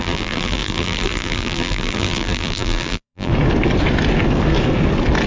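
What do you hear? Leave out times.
Crackling and crunching over a low rumble of wind on the microphone, typical of a bicycle's tyres rolling over a rough dirt and gravel trail.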